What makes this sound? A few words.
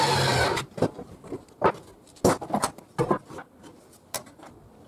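mitre saw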